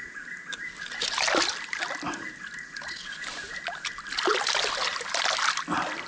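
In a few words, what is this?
water splashing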